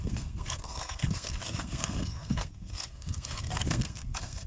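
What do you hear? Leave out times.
Aluminium foil crinkling and crackling as hands peel it open from a grilled fish, in irregular clicks over a steady low rumble.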